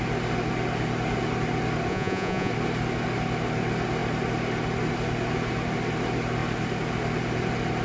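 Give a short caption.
Electric fireplace running with a steady, faint hum: a few constant low tones over an even hiss, with no crackle.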